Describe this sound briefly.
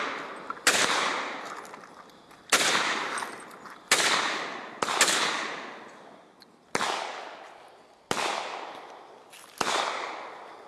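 AK-pattern rifle fired shot by shot, about twenty single rounds, each crack trailing off in a long echo.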